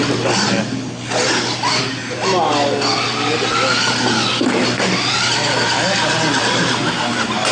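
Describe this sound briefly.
Electric RC monster trucks racing on a concrete floor, their motors whining and rising and falling in pitch with the throttle.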